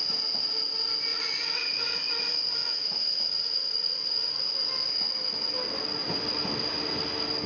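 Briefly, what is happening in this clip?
Twilight Express 24-series sleeper coaches rolling past along the platform as the train slows to a stop, wheels clicking over rail joints.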